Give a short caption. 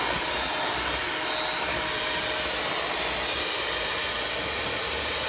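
Cuisinart 7-speed, 220-watt electric hand mixer running steadily, its beaters whirring through thick chocolate brownie batter in a stainless steel bowl.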